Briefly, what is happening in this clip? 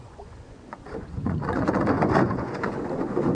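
Thin lake ice breaking up against the bow of a small rowing boat as it is rowed through, a dense crackling and tinkling of shattering ice. It comes in two long stretches.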